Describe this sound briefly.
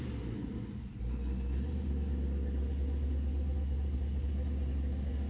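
A vehicle engine idling with a steady low rumble.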